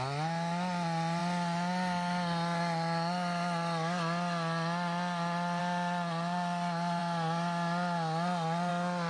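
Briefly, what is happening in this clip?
Two-stroke chainsaw running at high revs while cutting into a tree trunk near its base.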